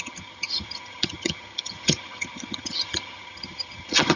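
Computer keyboard keystrokes and mouse or trackpad clicks in an irregular patter, with a louder cluster of clicks about four seconds in.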